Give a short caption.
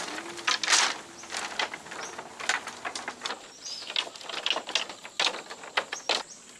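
Dry bamboo poles and sticks knocking and clattering as they are handled and laid on a hut's bamboo roof frame.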